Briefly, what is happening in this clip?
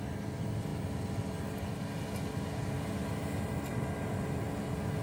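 Combine harvester running as it cuts wheat: a steady engine and threshing drone with a few held tones over a low rumble, growing gradually louder as the machine comes closer.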